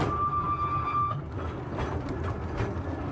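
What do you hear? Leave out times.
Seaton Tramway narrow-gauge electric tramcar running along its track, heard from on board: a steady low rumble with irregular clicks and knocks from the wheels on the rails.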